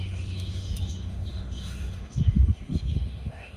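Small birds chirping repeatedly in the background of an open pond bank, with a low steady rumble in the first half. A few loud low muffled bumps come about two and a half seconds in.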